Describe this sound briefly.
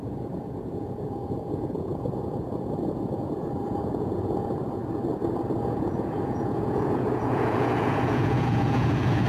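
Inland tanker barge's engine passing below.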